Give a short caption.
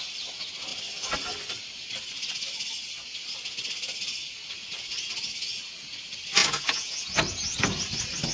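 Steady high-pitched insect chorus.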